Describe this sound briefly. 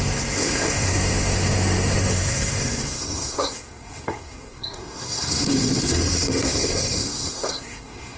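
Surgical implant motor spinning a contra-angle handpiece with a twist drill down into the jaw bone, preparing the bed for a dental implant.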